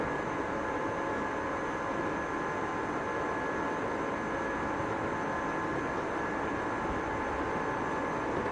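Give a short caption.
Interior running sound of an Odakyu 9000 series electric train at speed between stations: a steady rumble of wheels on rail, with steady whining tones from the running gear on top.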